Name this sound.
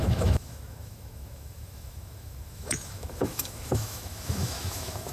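wind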